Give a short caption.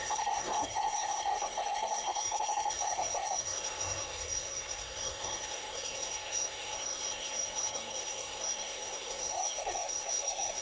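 Pixie 2 QRP transceiver receiving Morse code (CW) on the 30 m band through a small speaker. Keyed beeping tones at a few different pitches sound over a steady hiss of band noise.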